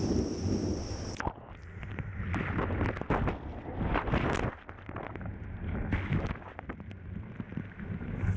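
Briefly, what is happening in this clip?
Whitewater and wind rushing over a board-mounted action camera on a stand-up paddleboard riding a breaking wave.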